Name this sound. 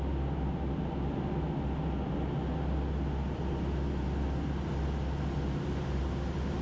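ferry engine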